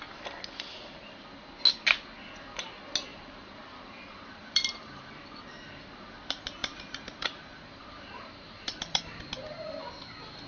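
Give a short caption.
A knife blade cutting and prising at a hand-carved teak chain, giving scattered light clicks and snaps, some single and some in quick clusters of two to four.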